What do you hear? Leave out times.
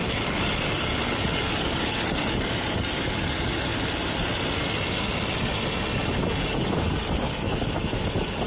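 Kenworth W900's Cummins ISX diesel engine idling.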